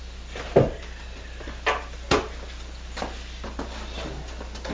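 A few short, sharp knocks and taps, three of them within the first two and a half seconds, as wood is handled along the edge of a cedar-plank canoe hull, over a steady low hum.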